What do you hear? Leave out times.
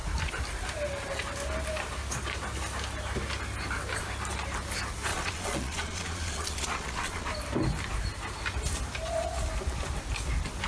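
Dogs panting and moving about.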